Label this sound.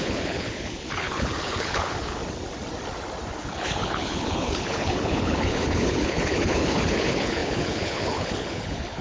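ocean waves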